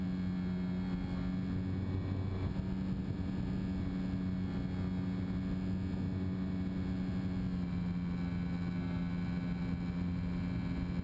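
Remote-control model airplane's motor and spinning propeller running steadily at a constant pitch, heard close up from a camera on the wing, with air rushing past. The tone shifts slightly about seven and a half seconds in.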